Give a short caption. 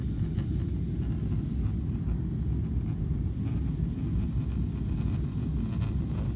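Airliner cabin noise in flight: the steady, deep rumble of jet engines and rushing airflow heard from a window seat, with no change in pitch or level.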